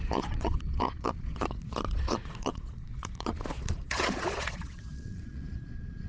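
A freshly caught jack grunting in a rapid series of short croaks, about three to four a second, followed by a splash about four seconds in.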